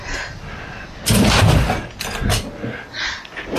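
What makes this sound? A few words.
roll-up door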